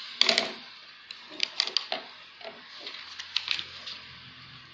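Desk handling noise: a string of sharp clicks and light knocks as a plastic ruler is lifted off and a sheet of paper is shifted on a table, the loudest about half a second in.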